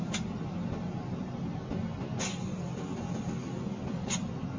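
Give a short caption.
Butane gas hissing in short spurts as a refill canister's nozzle is pressed into a lighter's fill valve: three brief spurts.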